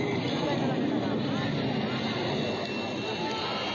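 Jet noise from Surya Kiran BAE Hawk Mk132 trainers flying the display overhead: a loud, steady rush of engine sound, with voices of the watching crowd underneath.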